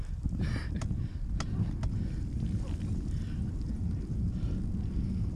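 Wind buffeting the microphone of a camera on a moving bicycle: a steady, loud low rumble, with a few faint clicks.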